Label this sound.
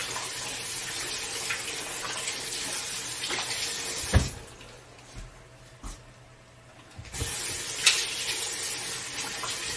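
faucet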